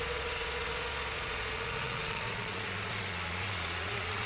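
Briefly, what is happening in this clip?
Farm tractor's diesel engine running hard under heavy load, straining to haul a brick-laden trolley out of deep mud. The engine note is steady.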